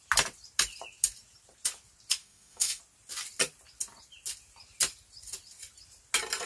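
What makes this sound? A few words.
stones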